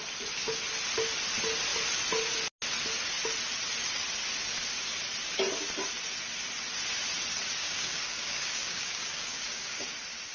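Chopped tomatoes sizzling in hot oil in a non-stick kadai with sautéed onions, while a spatula stirs them in. The sizzle drops out briefly about two and a half seconds in and fades away near the end.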